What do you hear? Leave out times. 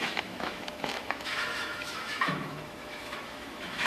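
Steel tubing of a welded swing-out trailer ramp being shifted by hand.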